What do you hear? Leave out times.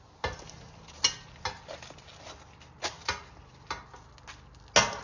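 A metal wire skimmer clinking and knocking against a speckled enamel baking pan while wet burek pastry sheets are handled: a dozen or so short, sharp knocks at uneven intervals.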